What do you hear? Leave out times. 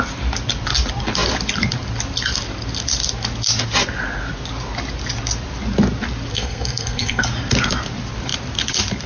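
Close-miked chewing of cooked lobster meat, mixed with irregular sharp clicks and crackles of shell being cracked and peeled by hand.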